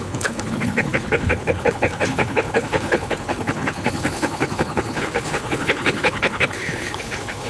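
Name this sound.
dog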